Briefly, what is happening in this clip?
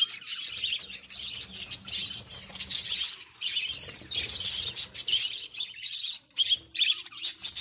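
A flock of budgerigars chattering continuously with dense, rapid chirps and squawks.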